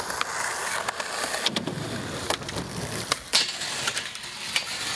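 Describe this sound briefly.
Skateboard wheels rolling on concrete with repeated sharp clacks of the board, and the board grinding along a metal flat bar.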